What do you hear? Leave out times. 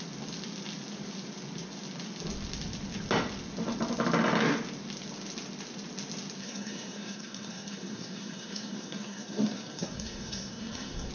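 Egg with fish fingers frying in a pan, sizzling steadily. Kitchenware clatters a few times.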